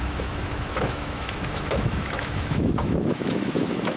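Driver's door of a 2010 Mazda 6 sedan being opened: sharp latch clicks about a second in and again just before two seconds, then a short stretch of rustling handling noise, over a steady low outdoor rumble.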